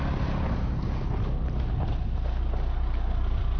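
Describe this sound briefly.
A moving road vehicle heard from on board: a steady low engine and road rumble under a constant rushing noise.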